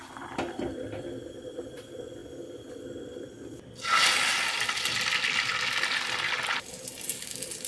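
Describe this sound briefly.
A few light clicks of a spoon in a pot of stew.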